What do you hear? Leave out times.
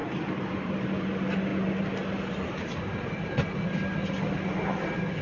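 Passenger train noise heard from inside a coach's doorway.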